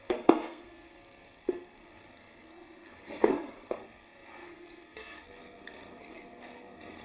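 A spoon knocking and clinking against a plastic food tub as breadcrumbs are scooped out, a handful of sharp knocks in the first half, then a quieter stretch as a spatula stirs the mixture in a glass bowl.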